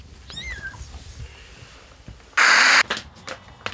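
A very young kitten mewing once, a short cry that rises and falls, about half a second in. Past the middle a loud burst of hiss cuts in and stops abruptly under half a second later, the loudest sound here, followed by a few light clicks.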